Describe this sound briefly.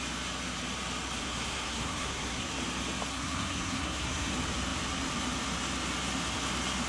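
Sawmill machinery running steadily, a powered saw and its engine cutting coconut timber.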